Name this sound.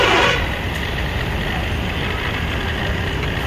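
car engine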